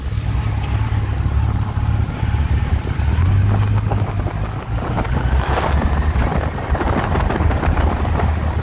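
Wind buffeting the microphone over a motorcycle engine running, its note rising and falling as it takes the bends.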